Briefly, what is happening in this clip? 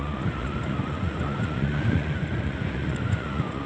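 Motorcycle riding along: wind buffeting the microphone as a steady rumble over the engine, with a thin whine that wavers up and down in pitch as the speed changes.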